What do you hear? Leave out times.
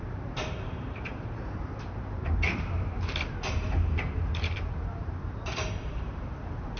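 Ambient field recording: a steady low rumble with scattered clicks, creaks and knocks.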